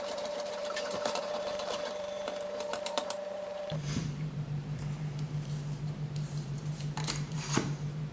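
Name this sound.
knife sharpener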